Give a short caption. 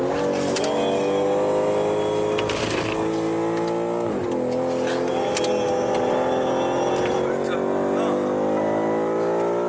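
BMW M5's twin-turbo V8 heard from inside the cabin on a fast lap of a race circuit, revving up hard and dropping back under braking several times. A passenger's voice cries out over it now and then.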